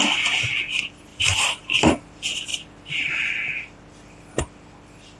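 Close handling noise of a plastic cup being held and moved: short scratchy rustles and several sharp clicks and knocks, the loudest about one and a half seconds in, over a faint steady hum.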